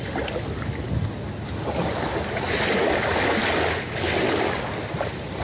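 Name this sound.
ocean waves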